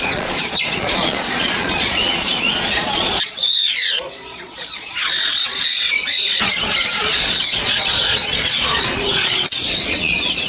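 Many small birds chirping and twittering together in a dense chorus of short, high calls, with the sound dropping away for a few seconds near the middle.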